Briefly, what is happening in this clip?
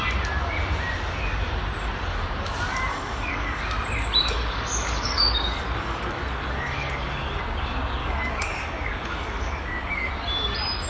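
Outdoor ambience of birds chirping and calling.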